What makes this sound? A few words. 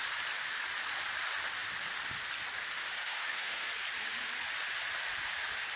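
flowing water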